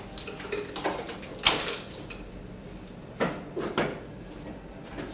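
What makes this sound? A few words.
knocks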